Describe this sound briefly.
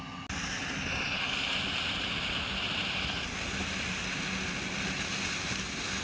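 New Holland CX6090 combine harvester running steadily while harvesting grain maize: a steady engine drone mixed with the noise of the threshing machinery and header.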